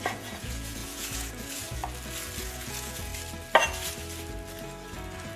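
Meat cleaver chopping boiled pork belly on a wooden cutting board: a few sharp chops, the loudest about three and a half seconds in, over a steady hiss.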